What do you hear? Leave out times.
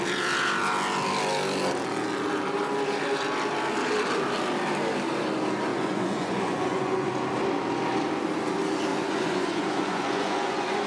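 A pack of short-track stock race trucks running laps on an oval, their engines sounding together steadily.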